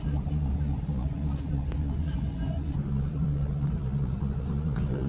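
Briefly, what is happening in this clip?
Twin-turbocharged LS3 V8 in a first-generation Pontiac Firebird idling steadily, with a deep, even exhaust note.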